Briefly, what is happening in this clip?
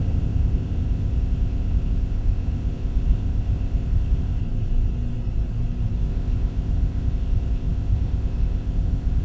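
A five-pound dry-chemical fire extinguisher discharging continuously, a steady low rushing rumble of gas and powder, emptied in one long squeeze.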